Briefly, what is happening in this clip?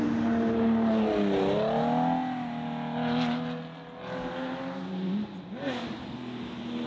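Porsche 996 911 GT3's 3.6-litre flat-six engine at racing pace, its note repeatedly climbing under hard acceleration and dropping at gearchanges and braking.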